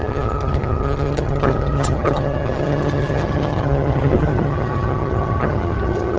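Slow underscore of long held notes that shift to new pitches every couple of seconds, over a low rumble, with a few knocks about one and a half seconds in as the coffin in the hearse is handled.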